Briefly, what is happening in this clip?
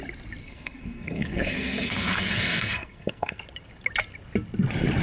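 Scuba diver breathing underwater through a regulator, in a steady cycle.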